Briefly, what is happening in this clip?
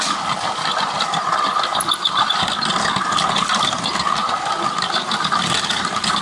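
Lego train's small electric motor whining steadily with a gear and wheel rattle as the train runs along plastic track, heard up close from on board.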